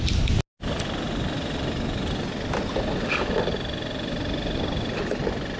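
Wind rumbling on the microphone, cut off briefly just under half a second in, with small clicks and rustles as fish are picked out of a nylon cast net and dropped into a plastic bucket.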